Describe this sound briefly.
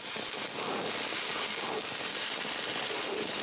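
Slices of beef tongue sizzling on a hot grill pan: a steady hiss with many small crackling pops.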